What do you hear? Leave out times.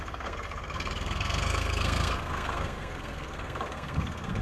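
Tractor diesel engine running under load, growing louder and easing off in stretches.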